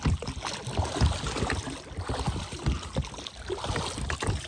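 Small boat being rowed: irregular water splashes and knocks of the oars against the boat.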